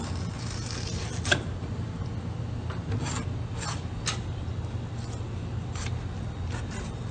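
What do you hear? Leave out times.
Kitchen knife cutting and scraping along an eel on a plastic cutting board while it is being filleted.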